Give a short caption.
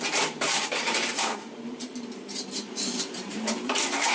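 Steel trowel scraping and clinking against ceramic skirting tiles and tile adhesive, in irregular strokes and taps.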